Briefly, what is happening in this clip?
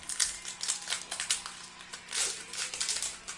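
2021 Panini Donruss Football card pack wrappers being torn open and crinkled in irregular handfuls, with quieter pauses in between.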